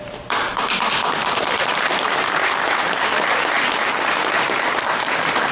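Audience applauding, breaking out suddenly about half a second in and going on steadily.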